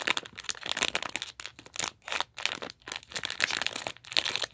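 Crinkling of a LEGO minifigure foil blind bag squeezed and kneaded by fingers, a rapid, irregular run of crackles.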